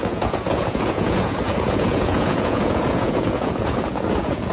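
Firecrackers packed into a burning Ravan effigy going off as a loud, dense crackle, many quick bangs running together.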